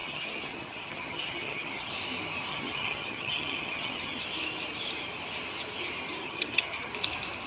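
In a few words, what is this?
cricket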